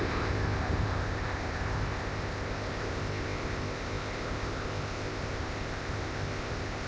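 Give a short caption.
Steady, loud rush of wind buffeting a camera mounted on an ultralight trike's wing in flight, deepest at the low end and unchanging throughout.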